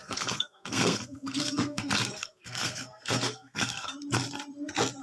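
Knife cutting through crisp vegetables: a steady run of crunchy cutting strokes, about two a second.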